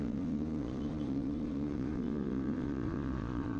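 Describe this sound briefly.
Honda CBR250RR parallel-twin motorcycle engine running under way, its pitch rising and falling with throttle and gear changes, over a heavy low rumble of wind noise.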